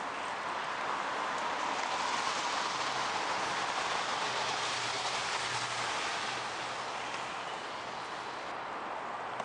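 Steady street traffic noise that swells as a box truck drives past close by, its low engine hum and tyre noise rising to a peak around the middle and then fading back to the general traffic hiss.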